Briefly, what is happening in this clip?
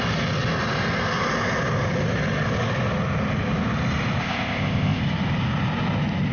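Bombardier Global Express business jet's Rolls-Royce BR710 turbofans passing close on landing.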